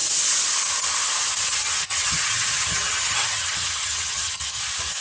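Wet spice paste of turmeric, ginger, cumin paste and chilli powder mixed with water hitting hot mustard oil in a kadai: a loud sizzle that starts at once and eases slightly, with a sharp pop about two seconds in.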